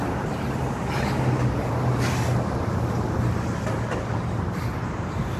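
Steady low rumble of street traffic, with a few short, hissing exhales from a man breathing hard as he lunges.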